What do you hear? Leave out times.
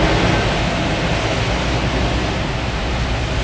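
Steady rushing background noise with a low hum underneath. The soldering iron and wick make no distinct sound of their own.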